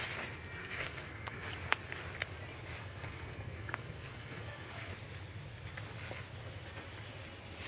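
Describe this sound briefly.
Footsteps and rustling through dry fallen leaves and brush.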